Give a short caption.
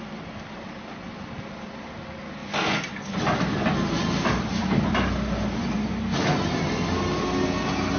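Rear-loading garbage truck's compactor working a load of bags: engine running.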